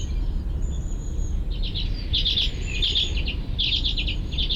Cleveland Way, Filey, UK - sounds at a mist net ...
sounds at a mist net ... a bird ringing site ... a recording of a recording of a tape loop used to attract birds to the area ... parabolic ... background noise ... conversations from a dog owner ... plus the mating call of a reversing vehicle ...
England, United Kingdom, 15 October 2019